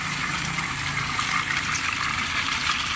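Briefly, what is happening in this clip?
Battery-powered toy train running on plastic track, its small electric motor giving a steady hum.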